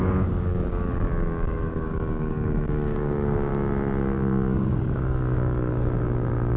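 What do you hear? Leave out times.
Suzuki Raider F.i 150's single-cylinder four-stroke engine under the rider, running at a steady cruising speed.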